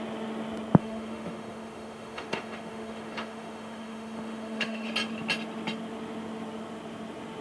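Steady electrical hum from an argon ion laser power supply with its cooling fans running. A single sharp click about a second in, and a few light ticks and clicks about two and five seconds in.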